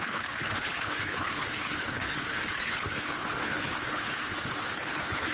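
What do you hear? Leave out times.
Motorcycle running at a steady cruising speed on a paved road: a steady engine hum under a hiss of wind and road noise.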